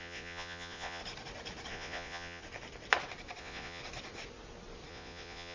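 Pencil point scratching and rubbing on paper laid over a plastic power strip, pressing over the strip's mounting holes to mark them for a template. Faint, with one sharper tap about three seconds in.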